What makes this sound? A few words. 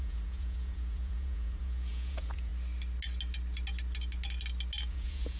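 paintbrush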